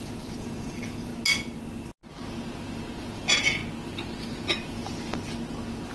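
Kitchen dishes and utensils clinking and knocking: a sharp clink about a second in, a longer scraping clatter past the middle, and a few light taps near the end, over a faint steady hum.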